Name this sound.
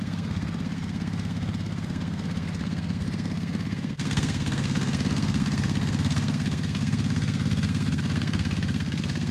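engine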